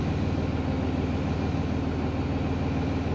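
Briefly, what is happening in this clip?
Diesel engine of a grapple-fitted excavator running steadily at a low, even speed.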